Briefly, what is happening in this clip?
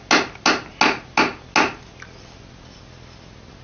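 Hand hammer striking a small bar of hot wrought iron on the anvil, drawing it down to about quarter-inch stock for a rivet.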